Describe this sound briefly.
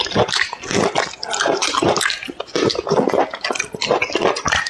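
Close-miked eating sounds: biting into and chewing pieces of fruit, with a steady run of wet mouth clicks and smacks.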